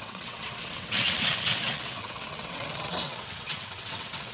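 Sonalika DI 35 tractor's diesel engine running as it pulls a loaded mud trolley, louder for about a second starting a second in. A single sharp knock is heard about three seconds in.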